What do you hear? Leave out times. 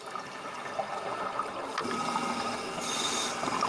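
Underwater recording of scuba divers: a low bubbling hiss with a few sharp clicks.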